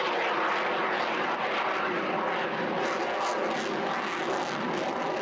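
Jet engines of a Russian twin-engine fighter in flight: a loud, steady rush of noise with a low hum running through it.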